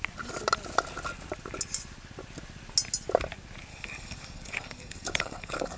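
Cauliflower florets dropped one at a time into a steel kadai of hot salted turmeric water for blanching, making soft plops and small splashes, with light clinks of a steel bowl. A steady low rumble runs underneath.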